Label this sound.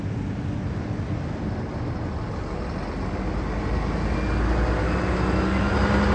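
truck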